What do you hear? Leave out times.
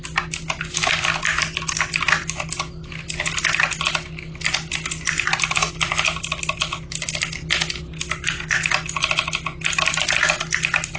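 Typing on a mechanical computer keyboard: quick runs of key clicks broken by short pauses, with a faint steady hum underneath.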